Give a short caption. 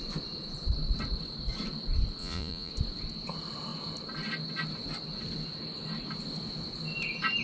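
Steady, high-pitched drone of insects, with a few short trills and light knocks and clatters from handling meat on a grill grate.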